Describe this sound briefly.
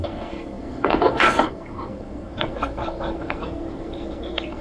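Kitchen tap running onto rice in a stainless mesh strainer as it is rinsed by hand.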